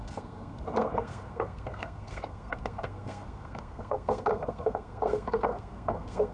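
Irregular light clicks and knocks of a round motorcycle headlight being handled and seated into its shell, with a screwdriver held in the working hand. A short cluster comes about a second in and a busier run from about four seconds on.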